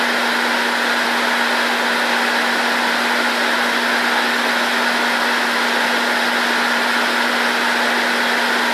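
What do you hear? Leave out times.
Steady fan whir with a constant low hum.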